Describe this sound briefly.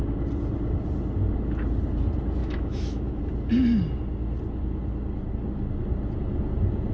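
Semi-truck's diesel engine running with a steady low rumble.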